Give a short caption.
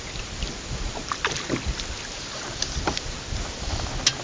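Choppy water lapping against a kayak hull, with wind rumbling on the microphone and a few light ticks and small splashes scattered through.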